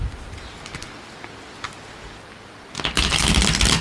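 A tarot deck being shuffled by hand. It is nearly quiet for about three seconds, with a few faint taps, then a dense run of quick card clicks starts near the end.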